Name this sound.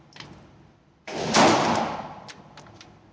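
pistol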